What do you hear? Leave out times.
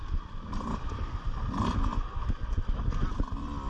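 Yamaha dirt bike engine heard from the rider's seat, revving up and down as the throttle is worked on and off.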